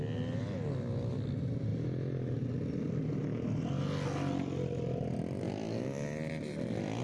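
Dirt bike engine revving as it rides past on a dirt track, its pitch rising and falling with the throttle and climbing steeply near the end.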